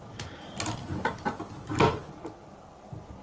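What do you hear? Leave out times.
K'nex plastic rods and connectors clicking and snapping as they are handled and fitted together.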